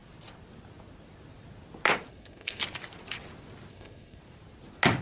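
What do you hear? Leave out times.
Flint knapping: a hammerstone striking the edge of a flint core, sharp glassy clinks and knocks in irregular runs of several strikes with short pauses between.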